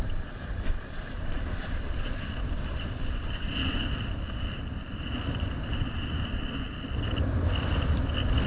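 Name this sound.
wind noise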